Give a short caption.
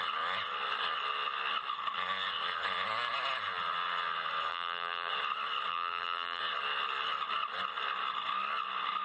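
Motocross dirt bike engine running hard, its pitch rising and falling without a break as the throttle opens and closes.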